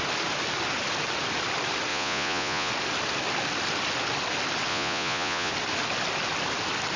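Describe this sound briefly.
Mountain stream rushing steadily over rocks in small cascades.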